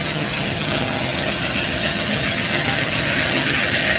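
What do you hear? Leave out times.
Amtrak diesel locomotive running loud and steady at close range as the train moves along the platform, with rail and wheel noise.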